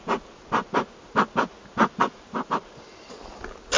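Bee smoker's bellows pumped, giving short puffs of air in quick pairs, about a dozen over the first three seconds. A single sharp knock near the end.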